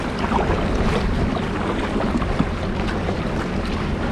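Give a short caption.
Steady wind buffeting the microphone over small waves lapping at the shore.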